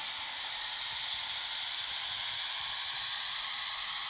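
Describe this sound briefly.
A lash-up of N-scale Bachmann GP40 model diesel locomotives running on track, their motors and gears making a high whine that wavers up and down in pitch.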